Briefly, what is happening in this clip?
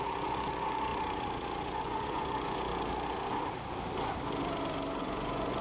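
Go-kart's small single-cylinder petrol engine running hard, its pitch repeatedly climbing as it revs out and dropping back as the throttle eases, over a steady low rumble.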